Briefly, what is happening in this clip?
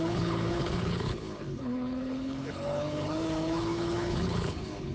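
Swapped-in Toyota 2JZ-GTE turbocharged straight-six heard from inside the Hilux's cab, pulling hard through the gears.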